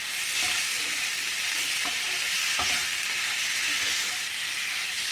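Chicken pieces sizzling in a hot frying pan with curry spices while a wooden spatula stirs them, with irregular scrapes and knocks of the spatula against the pan.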